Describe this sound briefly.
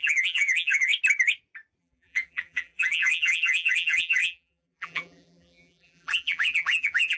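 Yellow-vented bulbuls (trucuk) chattering in a wild fight.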